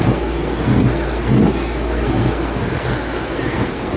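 Graphite pencil sketching on paper: a few soft strokes, the strongest about one and a half seconds in, over a steady low hum.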